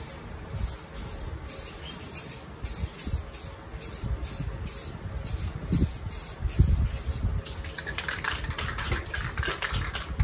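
Aerosol spray can hissing in short repeated bursts as clear coat is sprayed. About seven and a half seconds in, the spraying stops and the can is shaken, its mixing ball rattling.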